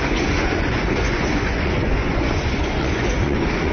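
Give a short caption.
Heritage railway passenger carriages rolling past close by: a steady rumble of steel wheels on the rails.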